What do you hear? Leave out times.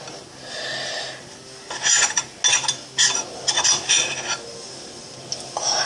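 Metal spoon stirring flour into sticky slime in a ceramic bowl.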